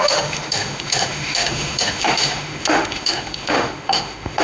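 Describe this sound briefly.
Metal wire whisk beating a batter of Oreo biscuit powder and milk in a bowl, the wires clicking and scraping against the bowl in quick, irregular taps.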